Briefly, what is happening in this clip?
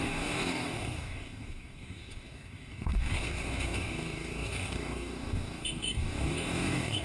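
Quad bike engine revving up and down in repeated bursts, blipping the throttle while riding slowly over rough ground. Occasional knocks and clatter come from the machine over the ruts.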